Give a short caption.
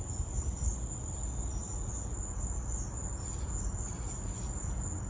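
Crickets chirping in a continuous high, evenly pulsing trill, over a steady low rumble.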